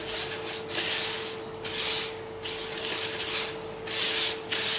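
A hand rubbing and stirring dry semolina mix in a plastic bowl, a swishing that comes in uneven strokes about once or twice a second.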